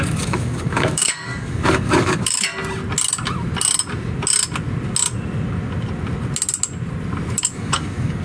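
Hand ratchet with a 5/8 socket loosening an oil pan drain plug: the pawl clicks in short runs on each back-swing, about once a second.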